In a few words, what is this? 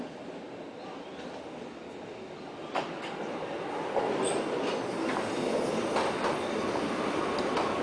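train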